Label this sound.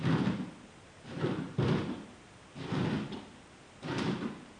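hairbrush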